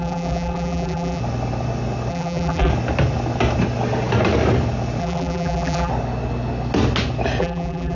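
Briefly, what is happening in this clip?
Kitchen clatter: pots, pans and utensils being handled and set down, with a few sharp knocks and a cupboard door, over a steady low hum.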